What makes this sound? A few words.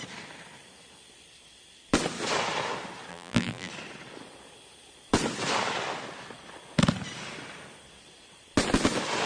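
fireworks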